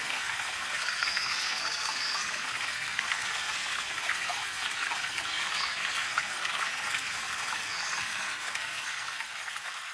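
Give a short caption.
Flowing water trickling at a bank, a steady even hiss, with a few short high chirps scattered through it.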